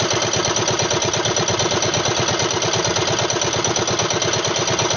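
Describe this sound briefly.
Small engine of an outrigger fishing boat running steadily and loudly at a constant low speed, with a fast, even firing beat.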